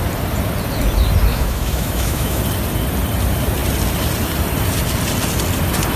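Outdoor background noise: a steady hiss, with a few faint bird chirps and a brief low rumble about half a second in.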